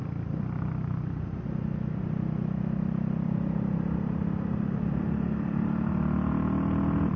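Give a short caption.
CCM Spitfire's single-cylinder engine running at road speed under a rider, heard from the handlebars.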